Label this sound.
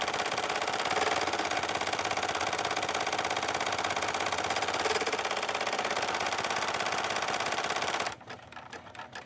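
embroidery machine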